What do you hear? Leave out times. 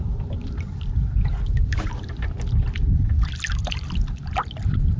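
Water splashing and sloshing against the side of a small fishing skiff as a redfish is held in the water to revive it, in scattered short splashes and knocks over a low wind rumble on the microphone.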